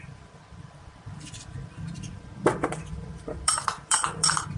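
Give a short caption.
Metal spoon clicking and scraping against a glitter jar and a glass bowl while glitter is scooped and tipped in: a few scattered clicks, a short scrape.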